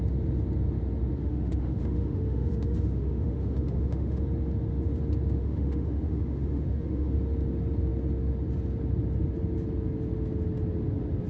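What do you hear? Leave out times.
Airliner jet engines and airflow during the landing approach.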